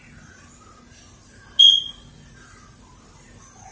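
A single short, high-pitched chirp about two seconds in, ringing briefly before it fades, in an otherwise quiet room.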